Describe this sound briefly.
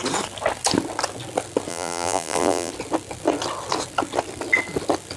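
Close-miked eating sounds of chicken curry and rice eaten by hand: chewing and smacking, with frequent irregular sharp clicks. Squelches come from fingers working the rice and curry on the plate.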